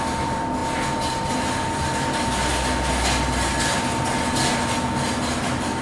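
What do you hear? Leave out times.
Stockholm Metro C15 subway train running, heard from inside the car: a steady rumble of wheels on track with a constant high-pitched whine.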